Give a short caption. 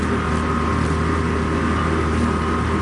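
Steady drone of a boat's engine running at constant speed: an even low hum with a fainter whine above it, heard through a badly worn, hissy magnetic film soundtrack.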